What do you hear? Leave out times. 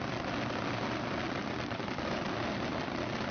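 Daytime aerial fireworks display: a loud, dense barrage of shell bursts and bangs, so close together that they run into one continuous din.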